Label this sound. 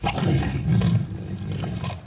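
animal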